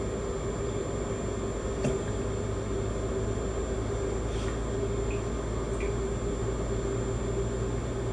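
Portable water ozonator running: a steady machine hum from the ozone generator with ozone gas bubbling through water in a glass jar, and a few faint ticks.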